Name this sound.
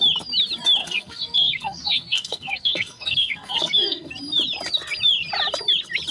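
bird chicks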